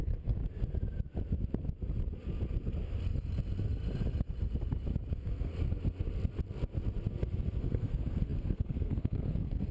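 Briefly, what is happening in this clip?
Wind buffeting the microphone of an action camera mounted on the outside of a moving car: a loud, low, fluttering rumble that never lets up, with road noise underneath.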